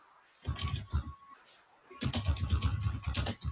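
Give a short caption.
Typing on a keyboard: several quick runs of keystrokes with short pauses between them. A faint steady tone sits underneath.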